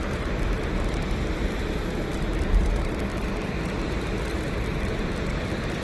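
Steady rushing noise with a low rumble underneath: the outdoor din of an airport apron beside a parked plane and motorcade.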